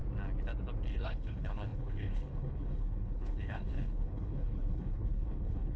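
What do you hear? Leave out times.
Steady cabin drone of a Suzuki Karimun Wagon R's 1.0-litre three-cylinder engine and its tyres at highway cruising speed, a deep, even rumble. Talking comes and goes over it.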